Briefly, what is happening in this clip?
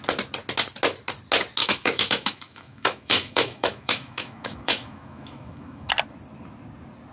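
Hands slapping and patting balls of soft bread dough flat between the palms.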